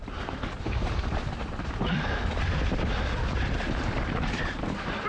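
Mountain bike running fast down a rocky, leaf-strewn trail: tyres rattling over loose stones, with wind rushing on the microphone. From about two seconds in, a steady higher tone rides over the rumble.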